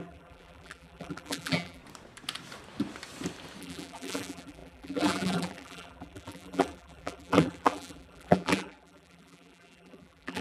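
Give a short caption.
A taped-up cardboard shipping box being handled and turned over on a desk: irregular crinkling and scraping of packing tape and cardboard.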